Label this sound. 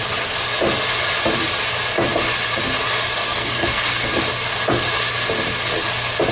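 frying pan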